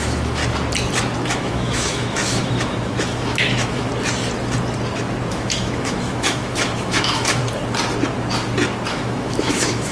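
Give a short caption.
A person eating by hand and chewing close to the microphone: frequent small mouth clicks and crackles.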